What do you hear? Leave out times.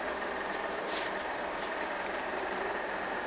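Steady machine noise, like a running motor.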